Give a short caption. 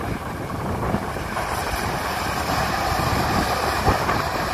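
Cat 312B hydraulic excavator's diesel engine running steadily under load as the machine swings and dumps buckets of soil into a dump truck.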